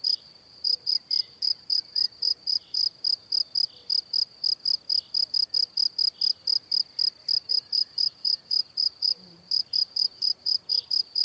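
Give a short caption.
A cricket chirping close by.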